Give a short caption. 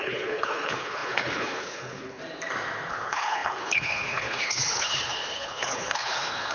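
Table tennis rally: the ball clicking off the bats and the table, hit after hit at an uneven pace, with voices talking alongside.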